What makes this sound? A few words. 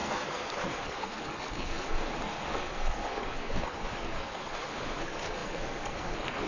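waves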